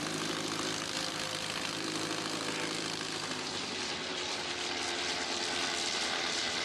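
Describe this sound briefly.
Radio-controlled model aircraft's motor and propeller heard from on board, with air rushing over the microphone. The note holds steady.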